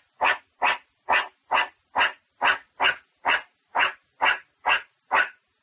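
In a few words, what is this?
meerkat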